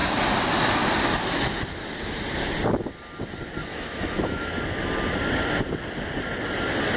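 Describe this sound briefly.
Wind buffeting the microphone over breaking surf, with a bulldozer running on the beach.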